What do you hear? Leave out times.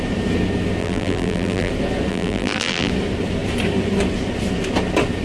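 Window regulator being worked inside a car door's metal shell: scattered clicks and a short scraping rasp.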